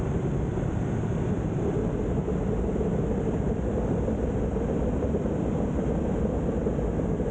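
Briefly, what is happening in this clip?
Ducati Multistrada motorcycle being ridden: a steady rush of engine, road and wind noise with no pauses.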